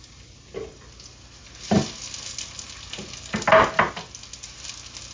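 Sliced onions going into hot oil in a clay pot: a few short knocks, then sizzling that starts a little over one and a half seconds in. A wooden spatula knocks and scrapes against the pot as the onions are stirred, loudest about three and a half seconds in.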